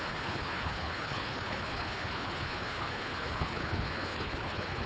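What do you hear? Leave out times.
RS-25 liquid-hydrogen/liquid-oxygen rocket engine running in a long hot-fire test: a constant, even rushing noise that holds the same level throughout.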